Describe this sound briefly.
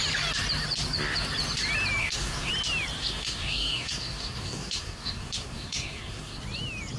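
Tropical forest birds calling.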